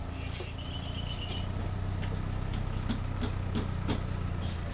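An idling engine hums steadily and low, with a few short high chirps and faint knocks over it.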